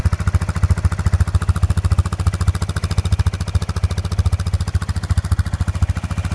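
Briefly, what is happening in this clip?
Yamaha Majesty S scooter's 155 cc single-cylinder engine idling steadily just after starting, heard through an SP Tadao Power Box Full S stainless-steel aftermarket exhaust.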